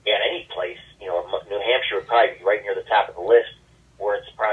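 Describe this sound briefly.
Speech only: a man talking steadily, his voice thin and narrow like audio over a telephone line.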